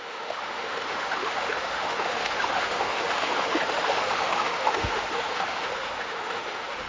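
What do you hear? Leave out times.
Running, splashing water, like spillways pouring into a pool, fading in and swelling to a steady rush.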